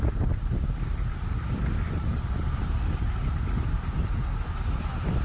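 Wind buffeting the microphone of a camera mounted on a road bike at speed, a steady low rumble mixed with the rush of bicycle tyres rolling on asphalt.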